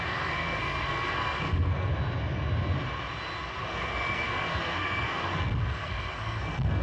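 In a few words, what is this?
jet engine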